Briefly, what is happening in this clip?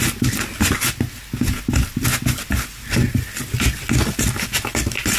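Thick, sticky slime dough of shampoo, flour and salt being stirred and mixed in a bowl.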